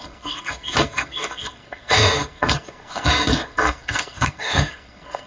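Plastic back cover of an LED TV being shifted against its metal panel frame: irregular scraping and rubbing with light clicks and knocks, dying away near the end.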